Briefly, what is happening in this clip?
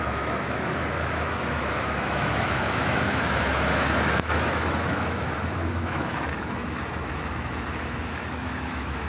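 Diesel engines of MAN trucks driving past at close range.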